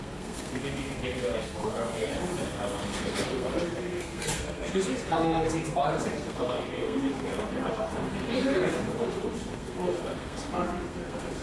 Murray Hill, New York City, New York, USA - empire state buiding
NYC, empire state building, observation deck 86th floor, inside;
NY, USA